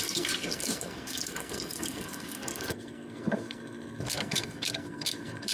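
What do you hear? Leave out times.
Water pouring from a braided plastic hose and splashing into a stainless steel pot, with sharp clicks and knocks from the hoses and fittings being handled.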